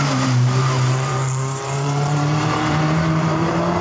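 Škoda Felicia rally car accelerating hard past on a snowy road. The engine note is held high, breaks briefly about two seconds in, then climbs again as the car pulls away.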